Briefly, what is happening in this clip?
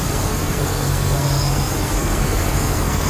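Steady low background rumble with a faint even hiss.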